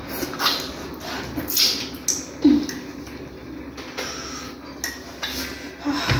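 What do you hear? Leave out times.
Eating sounds of fufu dipped by hand in banga soup.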